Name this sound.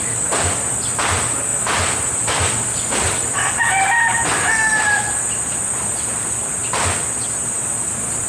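rooster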